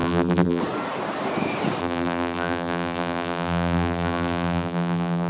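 Ocean waves washing on the beach, a steady surf noise, with wind buffeting the microphone.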